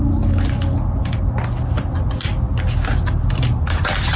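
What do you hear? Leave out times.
Tarot cards being handled and shuffled: a scattering of light, irregular clicks and card snaps over a low steady hum.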